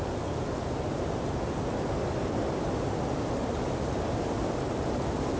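Blizzard wind blowing steadily, a low, even rushing noise with no gusts or breaks.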